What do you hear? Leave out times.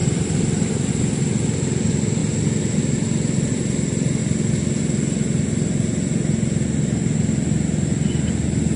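Steady outdoor riverside ambience.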